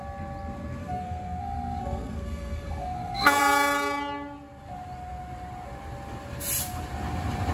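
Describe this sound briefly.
Level-crossing warning bell ringing in a steady alternating two-tone ding-dong.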